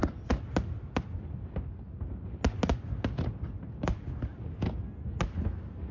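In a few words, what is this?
fireworks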